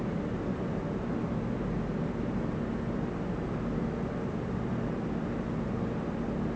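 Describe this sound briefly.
Steady hum and drone of a metro train standing at an underground platform, its on-board equipment running while it waits.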